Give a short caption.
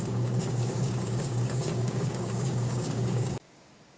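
Commercial dough mixer running steadily, its dough hook kneading stiff cookie dough in a stainless steel bowl: a loud, even machine hum.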